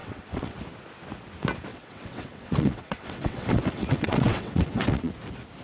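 Irregular rustling and bumping, as of a phone moved about right against fabric or fur, with sharp clicks a little under one and a half seconds in and about two and a half seconds in.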